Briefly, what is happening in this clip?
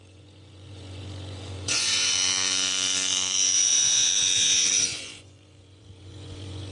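Rebuilt foot-controlled air-driven hand engraver with a new piston and body tube.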